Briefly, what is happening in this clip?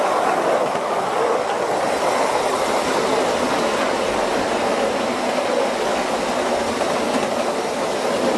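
Coal-fired ride-on miniature live steam train running along its track: a steady rolling clatter of wheels on rails.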